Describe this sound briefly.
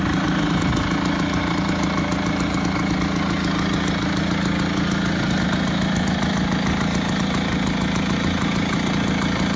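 Vespa PX 150 scooter's two-stroke single-cylinder engine idling with a steady, even putter.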